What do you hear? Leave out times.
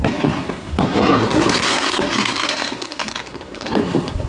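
Blackboxx Heyloo 13-shot, 30 mm fireworks cake (battery) firing.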